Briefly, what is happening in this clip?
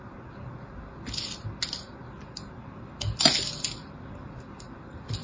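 A dry, crumbly bar of soap crunching and crackling as a blade is pushed into it and the block is pried apart by hand.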